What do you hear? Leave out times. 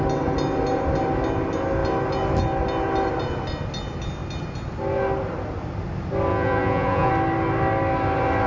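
Diesel freight locomotive horn blowing a series of blasts over the rumble of the approaching locomotive.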